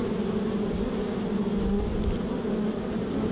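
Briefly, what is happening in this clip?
Honey bees buzzing at a hive entrance: the steady hum of many wings.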